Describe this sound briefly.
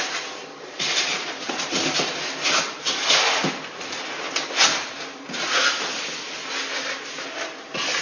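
Cardboard box being handled and opened: flaps pushed back and the box dragged and shifted, a run of irregular scrapes, rubs and knocks.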